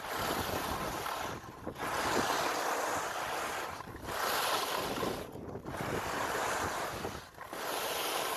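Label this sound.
wind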